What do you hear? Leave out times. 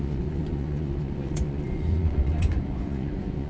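Cabin noise inside an Airbus A321 taxiing after landing: a steady low rumble of the engines and rolling landing gear with a steady hum, and scattered light clicks and rattles.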